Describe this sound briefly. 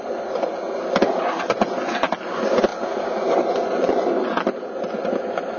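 Skateboard wheels rolling over concrete: a continuous rolling rumble, broken by frequent irregular clicks and knocks.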